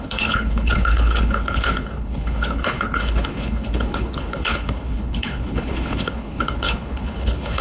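Hex key turning the bolt on top of a bicycle handlebar stem: faint, irregular small metal clicks and scrapes as the bolt is worked in, with one sharper click about halfway through.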